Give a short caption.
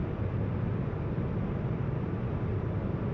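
Passenger airplane cabin noise during the landing approach.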